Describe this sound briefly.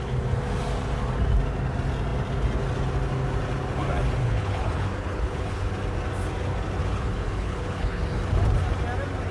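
Steady engine and road noise from inside a moving car's cabin, a low hum that holds even throughout.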